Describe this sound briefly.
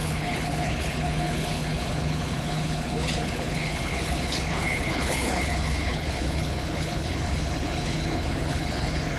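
Steady low drone of a cargo ship's engine and machinery heard on deck.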